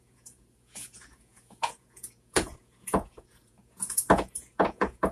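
Wooden spoon stirring apple chunks in water inside a large glass jar, knocking against the glass in an irregular series of short knocks that come closer together in the second half. The stirring dissolves the sugar for an apple cider vinegar ferment.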